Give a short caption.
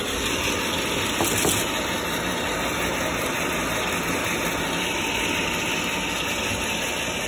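ROEST sample coffee roaster running mid-roast: a steady rush of hot air from its fan.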